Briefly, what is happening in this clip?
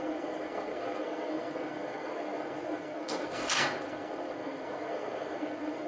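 Forge air blower running with a steady hum, feeding air to a freshly lit fire in the fire pot.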